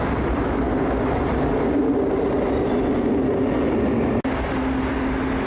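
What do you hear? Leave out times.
Subway train running, a loud, steady rumble and rush of wheels on track.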